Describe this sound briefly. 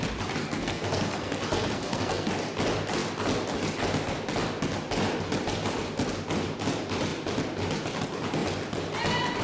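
Sticks striking stacked car tyres over and over.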